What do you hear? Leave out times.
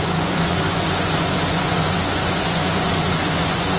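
Whole fish deep-frying in a wok of hot oil: a steady, even sizzle of bubbling oil, with a steady low hum underneath.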